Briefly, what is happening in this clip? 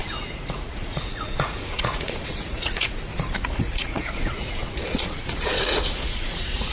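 Cooked crab shells being cracked and picked apart by hand, with the chewing and lip-smacking of eating: irregular sharp clicks and crackles throughout.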